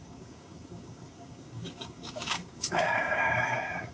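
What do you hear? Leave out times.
Mostly quiet room tone.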